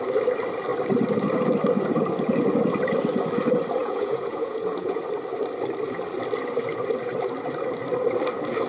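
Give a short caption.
Underwater sound of a scuba diver breathing.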